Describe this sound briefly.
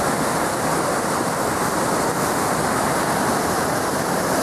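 Mountain stream rushing over rocks and small falls: a steady, unbroken noise of white water.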